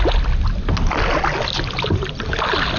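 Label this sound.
paddle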